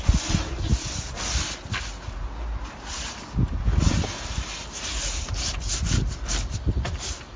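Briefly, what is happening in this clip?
Stiff push-broom bristles scrubbing back and forth over plywood boat flooring, spreading a wet coat of white sealer, in a run of irregular brushing strokes.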